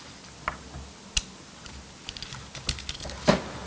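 Scattered light clicks and taps as fingers handle a small plastic miniature model camera and its metal strap rings, with a louder knock near the end.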